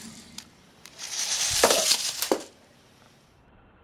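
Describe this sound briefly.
Plastic LEGO Technic pullback-motor bike rattling and clicking as it is wound back and sent running over carpet.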